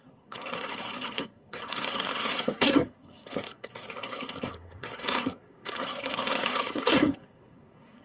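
Industrial lockstitch sewing machine stitching a lining seam in several short bursts of about a second or less, stopping and starting between them. Two of the runs end in a sharp clack, about two and a half seconds in and near the end.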